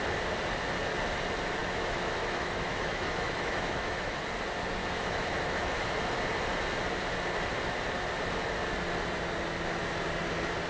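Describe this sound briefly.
Electric motor and propeller of a Dynam Hawk Sky RC glider in cruising flight, picked up by its onboard camera: a steady whine over the rush of wind.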